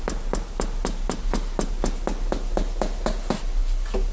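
Mallet tapping steadily on the steel frame of a CNC mill at about four light taps a second, with a short pause near the end. It is tamping freshly poured concrete in the mill's base to bring the water up to the surface.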